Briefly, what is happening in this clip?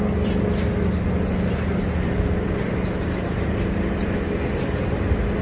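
Steady low mechanical hum holding one pitch over a low rumble.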